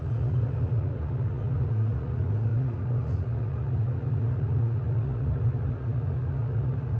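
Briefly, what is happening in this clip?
Mitsubishi-modernised traction elevator descending, heard from inside the cab as a steady low hum of the hoist machine and the car's travel.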